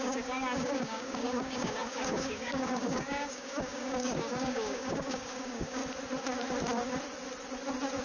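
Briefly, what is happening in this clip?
A mass of honeybees buzzing in a steady hum around an open hive, with frequent short clicks and knocks throughout.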